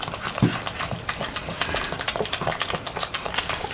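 Pug puppy licking yogurt off a metal spoon: rapid, irregular licking and lip-smacking clicks, several a second.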